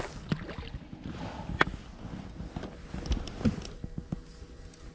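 Scattered light knocks and clicks of a small trout being lifted by hand into a boat, with one sharp click about one and a half seconds in.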